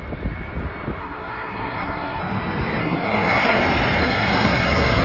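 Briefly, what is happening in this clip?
Twin-engine jet airliner passing low overhead on its landing approach.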